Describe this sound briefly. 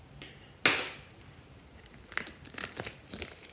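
Hands squeezing and pulling at a rubbery squishy toy and its soft filling, making tearing, crackling handling sounds.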